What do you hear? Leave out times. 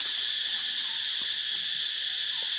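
Steady, high-pitched insect chorus that drones without a break.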